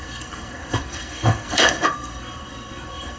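A few knocks of kitchenware being handled, the loudest a sharp clank about one and a half seconds in.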